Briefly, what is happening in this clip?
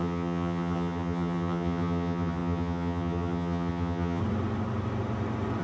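Diesel engine of a Class 43 High Speed Train power car running with a steady low drone as the train moves slowly past.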